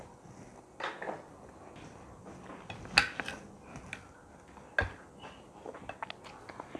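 Steel knife and fork clinking and scraping on a ceramic plate while cutting a large bakso meatball. There are a few sharp clinks, the loudest about halfway through, then a quicker run of small ticks near the end.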